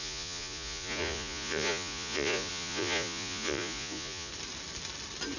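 Egg-wrapped roll sizzling on a flat-top griddle, with metal utensils scraping and knocking against the steel plate about five times between one and three and a half seconds in.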